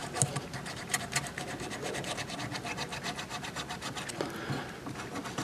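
220-grit sandpaper rubbed by hand over a carved wax ring in a quick, uneven run of short scratchy strokes, smoothing the roughed-in carving. The sound is faint.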